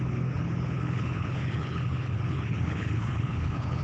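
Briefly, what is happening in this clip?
A pickup truck's engine idling with a steady low hum.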